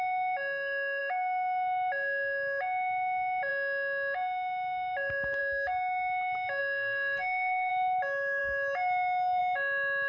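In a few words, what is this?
crossing alarm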